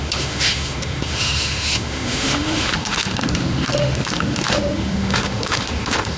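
Light clicks and scrapes on a stainless steel plate as raw meat and spices are handled, with a plastic flour packet rustling near the end.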